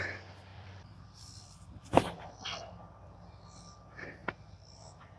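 A man's breathy exhale or sigh near the start, then a few faint clicks and rustles, with a low hum in the background.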